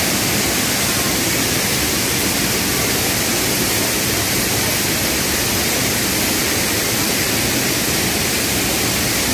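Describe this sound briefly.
Waterfall rushing steadily as water pours over rocks.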